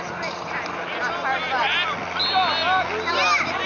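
Overlapping high-pitched voices of spectators and young players shouting and calling out across a lacrosse field, indistinct and continuous, with a brief high steady tone about two and a half seconds in.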